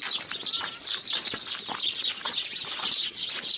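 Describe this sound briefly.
Many small birds chirping at once in a clump of bamboo and trees: a dense, unbroken, high-pitched chatter of short chirps.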